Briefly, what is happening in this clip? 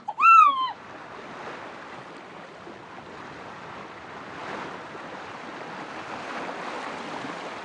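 A baby's short high-pitched squeals and babbles.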